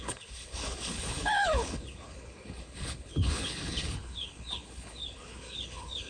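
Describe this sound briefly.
Animal calls.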